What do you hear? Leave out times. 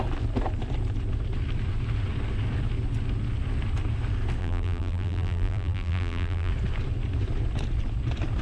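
Ride noise from a mountain bike filmed on a GoPro. Wind buffets the camera's microphone as a steady low rumble, and frequent small clicks and rattles come from the bike and its tyres on the trail.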